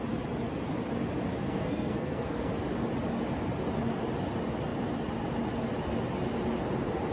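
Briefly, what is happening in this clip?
Kyushu Shinkansen 800 series train pulling out along the platform.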